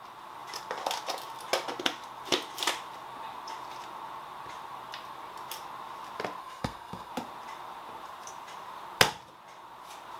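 Spice jars and their lids clicking and knocking against a countertop as they are handled and set down, in a few quick runs of clicks, with one sharp knock near the end, over a faint steady hum.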